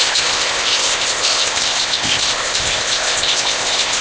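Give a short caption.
Steady rain falling, a dense hiss of many small drops.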